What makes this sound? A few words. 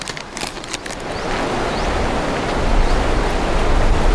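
river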